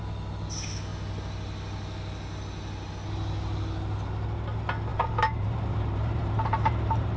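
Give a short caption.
A tow truck's engine idling steadily.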